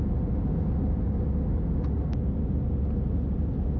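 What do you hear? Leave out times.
Airbus A321 cabin noise during the climb after takeoff: the twin jet engines and rushing air running loud and steady, a deep even drone heard from inside the cabin.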